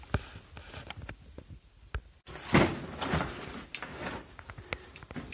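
Footsteps and shoe scuffs on sandstone rock, with irregular small knocks and scrapes; a louder scrape comes about two and a half seconds in.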